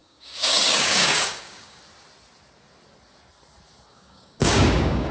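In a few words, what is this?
firework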